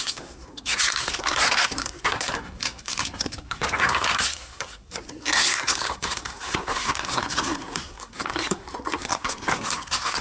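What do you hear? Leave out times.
Large printed plastic sheet being peeled off a griddle's flat cooking top, crinkling and rustling.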